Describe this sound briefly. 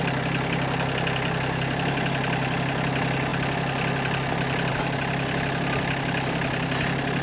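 TYM compact tractor's diesel engine running steadily while the front loader is worked, its pitch shifting up and down a few times. A few sharp knocks stand out over it.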